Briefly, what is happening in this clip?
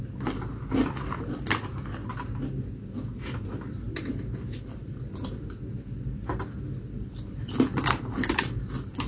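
Crisp snack chips being bitten and chewed close to the microphone: irregular clusters of sharp crunches, over a low steady hum.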